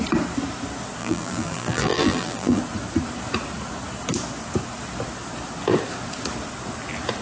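A new brake pad being worked into a Mazda 6 front caliper bracket's metal slide clips: scattered light metallic clicks and taps, with a short rattle about one and a half seconds in and a sharper click about five and a half seconds in.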